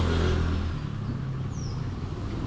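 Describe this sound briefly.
Road traffic: motor vehicles passing close by.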